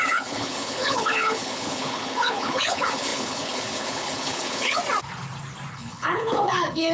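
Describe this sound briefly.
Water running and splashing in a bathtub as a dog is washed, a steady hiss.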